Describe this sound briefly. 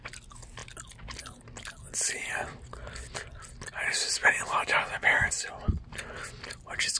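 Gum being chewed close to a microphone: a run of wet smacking and clicking mouth sounds, with a few louder smacks spread through.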